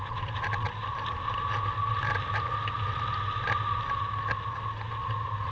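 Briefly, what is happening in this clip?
Airflow rushing over the microphone of a camera on a flying paraglider, a steady low rumble, with a steady whistling tone that slowly wavers up and down in pitch.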